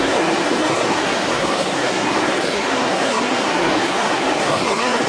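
Kitamura Mycenter-2 CNC vertical machining center powered up and idling, giving a steady, even machinery hiss with no cutting or axis moves.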